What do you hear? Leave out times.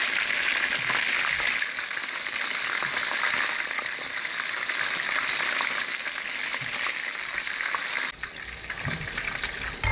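Battered striper pieces shallow-frying in hot oil in a frying pan.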